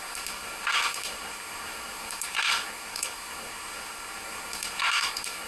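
Scattered clicks of a computer mouse and keyboard, some in quick pairs, as keyboard shortcuts (Ctrl+R) are pressed and clicks place loop cuts on a 3D model, over a steady faint microphone hiss.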